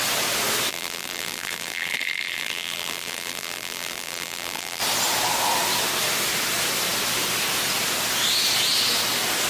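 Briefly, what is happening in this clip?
Steady background hiss with a few short bird calls.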